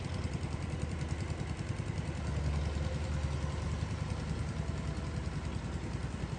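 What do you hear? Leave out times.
Kubota combine harvester's diesel engine running steadily under load as it cuts and threshes rice.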